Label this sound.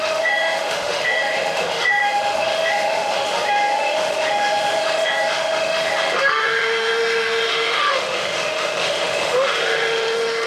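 model train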